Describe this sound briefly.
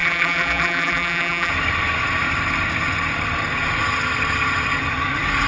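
1995 Ski-Doo Grand Touring's two-stroke engine running at low, steady trail speed, heard from on board the sled.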